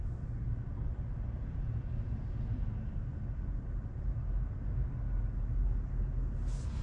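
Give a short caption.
Road and tyre noise heard inside a moving Tesla Model 3's cabin, a steady low rumble with no engine note, since the car is electric.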